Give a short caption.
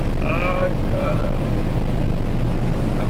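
Inside the cabin of a 2019 Ford Ka with a 1.0 three-cylinder engine, held flat out at about 160 km/h on a climb: a loud, steady engine drone mixed with wind and tyre noise.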